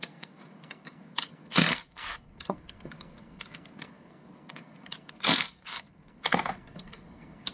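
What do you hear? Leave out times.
A cordless power tool driving the forcing screw of a three-jaw bearing puller on a gearbox shaft, in several short bursts.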